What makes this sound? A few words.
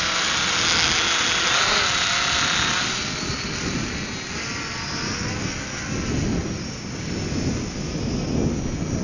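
RC airplane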